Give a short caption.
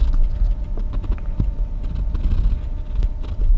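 Graphite pencil scratching and scraping across drawing paper in quick shading strokes.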